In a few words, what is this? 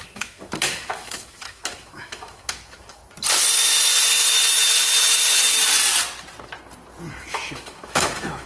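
cordless ratchet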